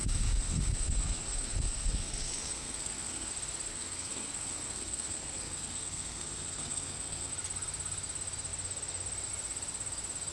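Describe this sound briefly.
Crickets trilling in a steady, high-pitched chorus.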